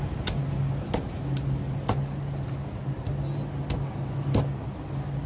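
Meat cleaver chopping a roasted duck on a wooden chopping block: about six sharp chops at an uneven pace, over a steady low hum.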